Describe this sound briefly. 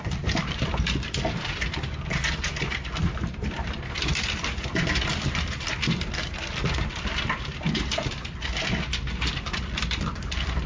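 Dry kibble rattling and clicking against hard plastic slow-feeder bowls as two puppies eat from them, a dense, uneven run of quick clicks and clatters.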